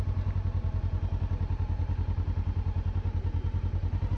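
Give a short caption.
Motorcycle engine running steadily at low speed, its pitch rising and falling a few times as the throttle is opened and closed.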